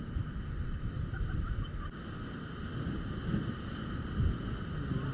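Whitewater rapids rushing around an inflatable raft, with wind buffeting the camera microphone.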